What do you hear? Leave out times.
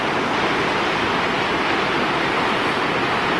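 Fast-flowing mountain river rushing, a steady unbroken roar of white water.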